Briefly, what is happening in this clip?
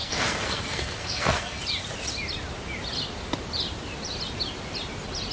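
Small woodland birds calling all through.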